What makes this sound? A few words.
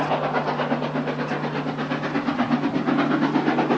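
steam locomotive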